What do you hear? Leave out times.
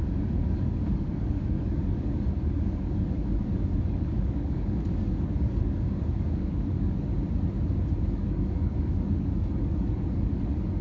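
Steady cabin noise of an Airbus A320 on final approach, heard from a window seat over the wing: a low rumble of the engines and airflow, with faint steady tones above it.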